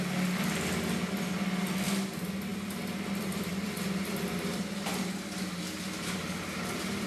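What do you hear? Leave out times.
A homemade disc wood chipper, driven by an electric motor through a ribbed belt, is running.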